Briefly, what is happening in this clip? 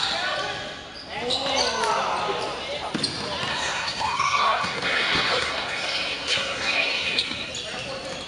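A basketball game on an indoor hardwood court: the ball bouncing repeatedly on the floor amid indistinct shouts and calls from players, all echoing in a large gym.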